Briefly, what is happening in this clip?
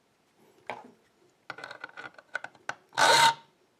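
Steel hand file rasping across a key blade clamped in a vise.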